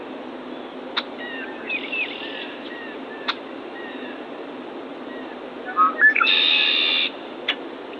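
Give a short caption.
Wild birds calling.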